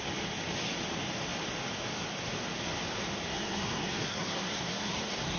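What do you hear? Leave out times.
Mersan ACT-AUTO antipilling cleaning and reversing machine running with wet tubular fabric: a steady, loud mechanical whir with a constant high-pitched whine over it.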